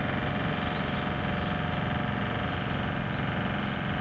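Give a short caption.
A steady, unchanging mechanical hum like a running engine, with several held tones.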